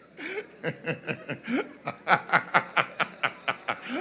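Laughter: a run of short, rhythmic 'ha' pulses, about four or five a second, growing stronger after the first couple of seconds.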